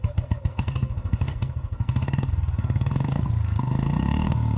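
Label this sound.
motorcycle engine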